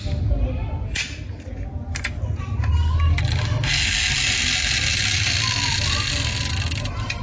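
Two sharp clicks about a second apart as the doors of a die-cast metal toy car are snapped shut. They are followed a couple of seconds later by a steady hiss lasting about three seconds, fading slowly.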